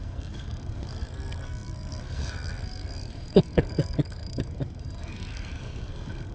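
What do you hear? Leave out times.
Fishing reel being cranked during a fight with a hooked lake trout on light tackle, over a steady rumble of wind and water.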